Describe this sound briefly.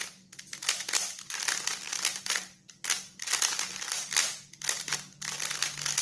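Bandaged 3x3 Rubik's cube (CubeTwist DIY bandage kit) turned by hand in quick runs of moves during the final stage of the solve: plastic layers clicking and clattering, with brief pauses between runs.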